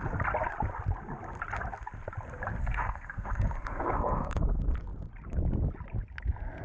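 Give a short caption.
Muffled underwater water noise picked up by a camera held under the surface.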